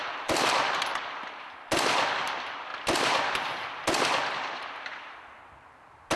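Six rifle shots from scoped precision rifles, a semi-automatic .223 Special Purpose Rifle among them, fired a second or so apart with a longer pause before the last. Each crack is followed by a long echo dying away.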